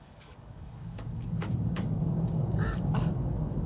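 A deep rumble swells up from about a second in and then holds steady, with a few light clicks over it. Those hearing it take it for a big plane or for thunder.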